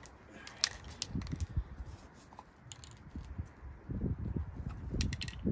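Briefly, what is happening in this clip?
Aerosol spray-paint can hissing out in many short bursts, with brief gaps between them.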